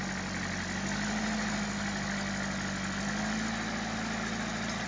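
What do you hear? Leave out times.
JCB backhoe loader's diesel engine running steadily under load as the machine is bogged in mud, its engine speed stepping up and down a little several times.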